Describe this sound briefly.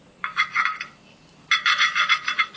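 Serrated bread knife sawing through a slice of whole wheat bread, cutting a circle out of it. The knife makes quick rasping strokes in five short bursts with brief pauses between.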